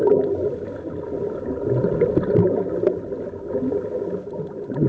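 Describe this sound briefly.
Scuba regulator exhaust bubbles gurgling underwater, recorded underwater so they sound muffled.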